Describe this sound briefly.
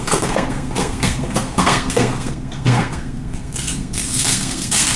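Foil trading-card pack wrappers crinkling and tearing open, with cards and wrappers being handled in irregular rustling bursts.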